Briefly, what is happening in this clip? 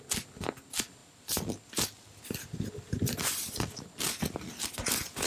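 Hands squeezing, scratching and pressing a giant donut-shaped foam squishy close to the microphone: a stream of irregular soft crackles and scratches.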